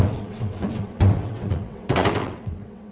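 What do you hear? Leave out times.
A handheld power tool working sheet metal.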